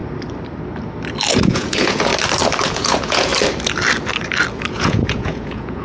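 Someone biting into a crunchy nacho-cheese tortilla chip and chewing it: a dense run of crisp crunches starting about one and a half seconds in, thinning out near the end.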